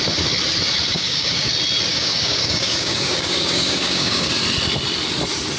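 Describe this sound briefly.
Steady road noise from a moving vehicle in traffic, with wind fluttering on the microphone.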